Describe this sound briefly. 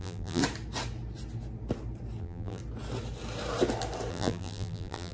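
Packaging being torn open and handled by hand: scattered rustles, crinkles and small clicks, over a low steady hum.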